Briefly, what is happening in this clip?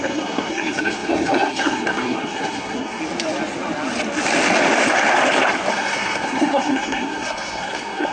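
Many voices talking at once, a general background chatter with no clear words.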